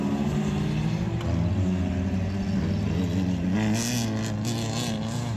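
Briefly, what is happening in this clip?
Several small-engined autocross cars (1400 cc class) racing on a dirt track, their engines revving at full throttle, with pitch rising and falling through gear changes and corners.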